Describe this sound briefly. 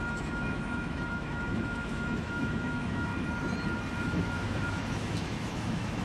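Diesel train running by, a steady rumble of engine and rolling stock on the rails.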